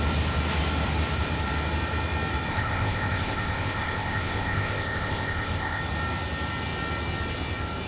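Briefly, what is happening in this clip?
Freight train rolling past at a level crossing, wheels clattering on the rails.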